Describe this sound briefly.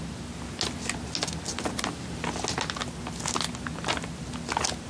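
Fingertips and nails tapping, pressing and scratching on a sand art board's film-covered sticky sheet.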